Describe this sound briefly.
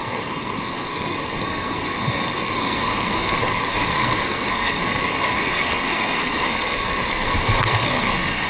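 Whitewater rushing and churning around a kayak playing in a river hole.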